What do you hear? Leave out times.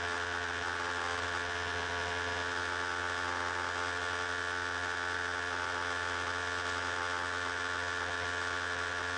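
Single-engine propeller aeroplane's engine and propeller droning steadily, heard from inside the cockpit, with a strong low hum and an even pitch.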